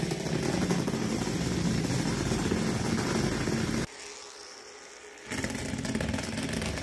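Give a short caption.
Small DC motor of a homemade battery-powered toy car running steadily as the car drives across a tabletop.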